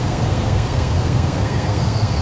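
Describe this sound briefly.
Open-air ambience.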